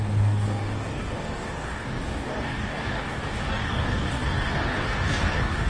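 A choir's voices imitating a car on the road: a low hummed engine note that dies away about half a second in, leaving a steady vocal hiss like tyre and wind noise.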